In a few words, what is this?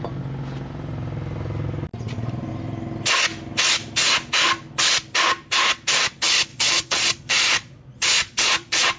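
air blow gun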